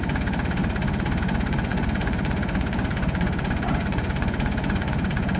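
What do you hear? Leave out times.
Massey Ferguson tractor engine idling steadily.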